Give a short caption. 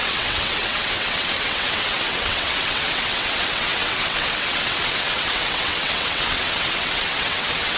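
Steady hiss of the recording's background noise, strongest in the high frequencies, with nothing else sounding.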